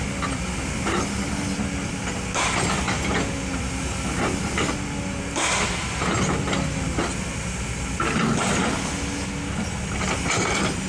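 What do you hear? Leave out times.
Kobelco SK200-8 hydraulic excavator working its boom and bucket: the diesel engine runs steadily with a constant hiss, broken by frequent irregular sharp clanks and knocks.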